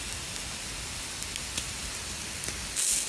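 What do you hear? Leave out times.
Whole duck roasting on a wooden spit over hot coals: dripping fat sizzles and hisses steadily.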